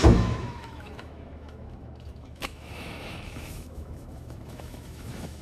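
A loud thump, followed by two sharp clicks about three seconds apart, with a short hiss between them.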